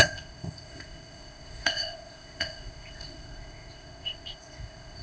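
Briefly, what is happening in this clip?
Wooden spoon stirring melting chocolate in a glass bowl, knocking and clinking against the glass.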